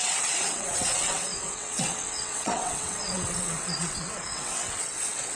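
Wet cement screed being scraped and levelled with a long metal straightedge, with two sharp knocks about one and a half and two and a half seconds in. A steady high-pitched whine runs underneath.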